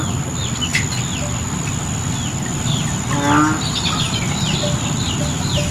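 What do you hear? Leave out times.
Chickens clucking.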